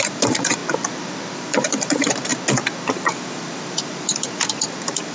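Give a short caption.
Typing on a computer keyboard: short irregular bursts of key clicks with brief pauses between them.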